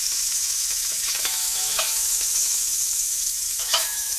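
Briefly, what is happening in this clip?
Hot oil and rendered beef fat sizzling steadily in a Dutch oven after searing short ribs, with a few light clicks of metal tongs.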